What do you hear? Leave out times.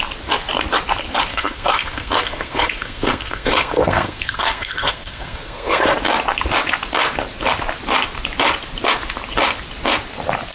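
Close-miked eating sounds.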